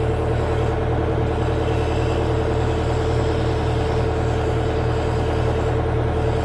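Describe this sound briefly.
IHI IS120GX excavator's diesel engine running steadily, with a steady high tone over the engine note.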